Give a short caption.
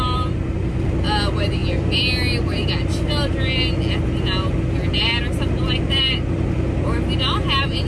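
Steady low drone of a semi-truck's engine heard inside the cab, with a woman's voice over it.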